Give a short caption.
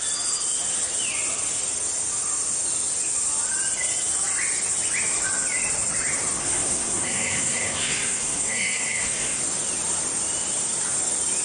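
Insect chorus (crickets) making a steady high-pitched drone, with many short bird chirps and whistled calls scattered over it.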